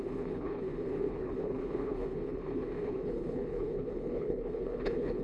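A vehicle engine idling with a steady low hum. A few faint clicks come about four and a half seconds in.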